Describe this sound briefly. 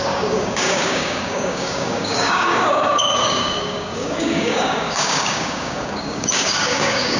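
Badminton doubles rally: a series of sharp racket hits on the shuttlecock and short high squeaks of shoes on the court floor, with voices in the background.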